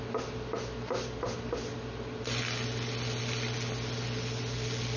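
A few sharp clicks, about three a second, then about two and a half seconds in a high-voltage Lichtenberg wood-burning rig switches on: a steady electrical hum with hiss as the current burns and arcs through the wooden board.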